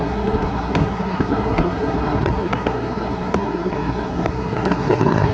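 EU160 electric locomotive standing at the platform, its electrical equipment and blowers humming steadily with a few held tones. Scattered sharp clicks and crackles are heard throughout and grow more frequent about four to five seconds in.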